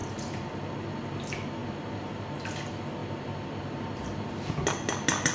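White vinegar dripping from a spoon into a stainless steel mixing bowl, a few faint drops, then the metal spoon clinking several times against the steel bowl near the end.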